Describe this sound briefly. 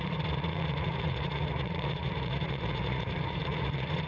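Blade 350 QX quadcopter in flight, recorded by its onboard camera: the motors and propellers make a loud, steady buzz. The pitch wavers and shifts up and down several times as the throttle changes.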